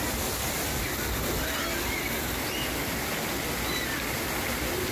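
Steady rushing hiss of fountain water jets spraying onto stone paving.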